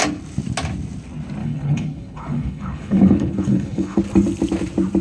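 Knocks and shuffling of people moving about on a wooden stage platform. Two sharp knocks come in the first second, then a run of quick, dull thumps from about three seconds in.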